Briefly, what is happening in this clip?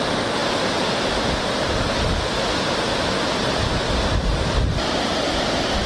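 Waterfall: a steady, dense rush of falling water.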